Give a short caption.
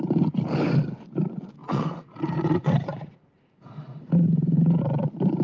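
Budgerigars chirping and chattering.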